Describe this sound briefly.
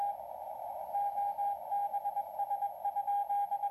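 Morse code (CW) from the Point Reyes maritime coast stations KPH, KFS and KSM, received on shortwave with an Icom IC-R8500 in CW mode: a steady mid-pitched beep keyed on and off in dots and dashes over a narrow band of static.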